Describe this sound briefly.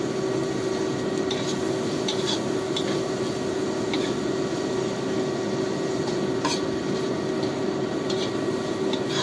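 Metal spatula stirring and scraping prawns in soy sauce around a wok, with a few sharp clinks of the spatula against the pan now and then, over a steady hiss and hum.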